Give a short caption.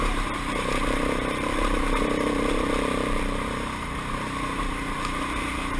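Dirt bike engine running while riding a rough trail.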